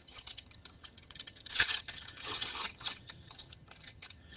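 Foil booster-pack wrappers crinkling and rustling as trading-card packs and cards are handled, with louder tearing rustles about two and a half seconds in.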